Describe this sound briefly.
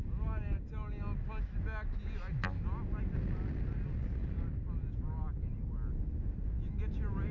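Airflow buffeting the action camera's microphone in paraglider flight, a steady loud low rush, with bursts of indistinct talk over it several times.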